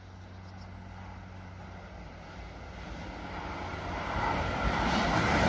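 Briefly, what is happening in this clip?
Intermodal container freight train approaching and passing at speed.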